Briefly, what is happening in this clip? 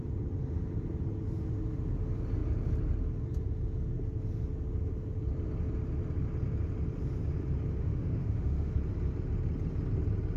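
Mercedes-Benz truck's diesel engine running steadily under light load, heard from inside the cab while driving slowly, with tyre and road noise.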